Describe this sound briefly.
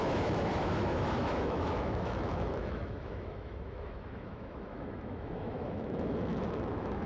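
F-16's General Electric F110-GE-129 turbofan running in afterburner on its takeoff and pull-up.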